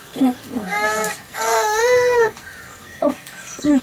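A high-pitched voice gives a short call, then a drawn-out wavering call of about a second in the middle. A single sharp click comes about three seconds in.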